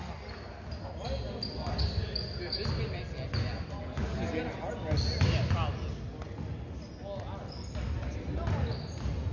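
A basketball being dribbled on a hardwood gym floor, repeated bounces, with voices of players and spectators in the background.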